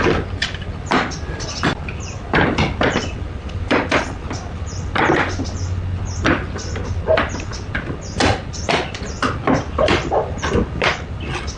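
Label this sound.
jigsaw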